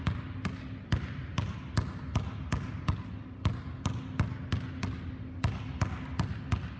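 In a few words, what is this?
basketball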